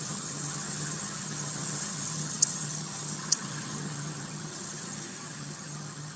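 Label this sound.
vehicle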